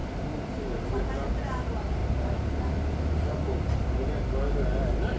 Paisagem sonora do interior de um ônibus que vai da Joaquim até a Av. Santo Amaro no horário de almoço.
São Paulo - SP, Brazil, 22 September 2018